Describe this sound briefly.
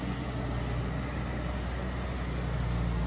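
Liebherr A924C Litronic wheeled material handler's diesel engine running steadily while its hydraulics work the boom, raise the cab and slew the machine.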